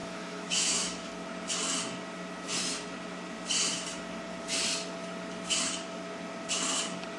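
Hobby RC servos moving a robot's mock-up eyelid flaps, whirring in short bursts about once a second as the flaps step to each new position. A steady hum runs underneath.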